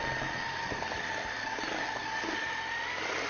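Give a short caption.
Electric hand mixer whipping cream cheese, powdered sugar and heavy cream into a thick frosting.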